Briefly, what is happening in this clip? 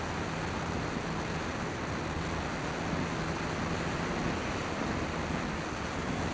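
Steady wind rush on the onboard camera of a Dynam Waco electric RC biplane in flight, with the low hum of its motor and propeller underneath.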